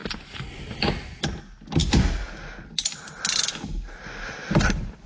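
Hand ratchet clicking in short quick bursts, with clinks and knocks of a metal extension and M12 triple-square bit being fitted together and onto the steering-wheel bolt.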